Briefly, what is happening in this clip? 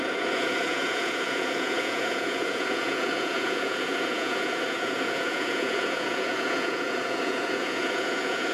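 Handheld gas torch on a gas canister burning with a steady, even hiss, its flame heating a steel cutting tool and carbide tip for silver brazing.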